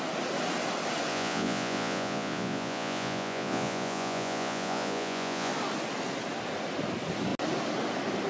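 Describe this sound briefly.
Steady rush of ocean surf breaking, with wind on the microphone.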